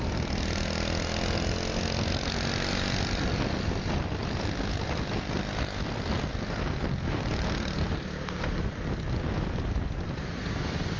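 Steady engine and road noise heard while riding through street traffic, with motorbikes passing close by.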